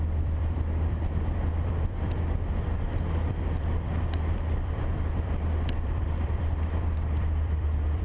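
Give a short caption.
Steady low wind buffeting and road noise on a camera mounted outside a car driven on a wet track.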